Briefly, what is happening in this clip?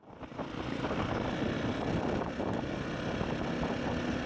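KTM 525 single-cylinder four-stroke dirt bike running along a gravel road, heard from on the bike with dense wind and road noise.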